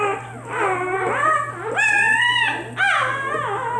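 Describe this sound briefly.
Newborn puppies crying in a string of high, wavering whines and squeals, one after another. It is the fussing of a hungry puppy trying to get to a teat while its littermates are nursing.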